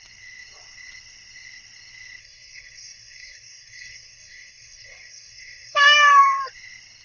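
A cat meowing loudly twice near the end, over a steady, pulsing chorus of crickets chirring.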